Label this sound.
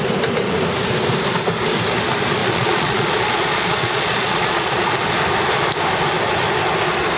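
freight train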